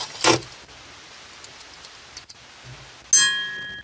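A small toy car clicks against others in a plastic bowl about half a second in. Near the end a bright, bell-like chime strikes once and rings away.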